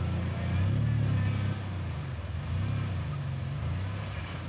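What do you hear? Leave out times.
4x4 SUV engine working the truck up out of a muddy rut.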